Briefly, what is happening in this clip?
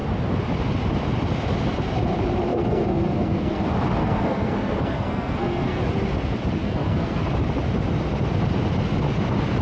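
Steady wind buffeting the microphone and road noise from a car driving at speed.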